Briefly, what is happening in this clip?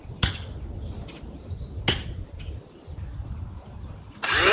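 DeWalt 20V battery chainsaw: a few faint clicks.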